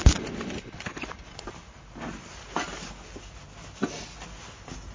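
Metal tools and parts being handled on a workbench: a sharp click right at the start, then a few faint, scattered clicks and knocks.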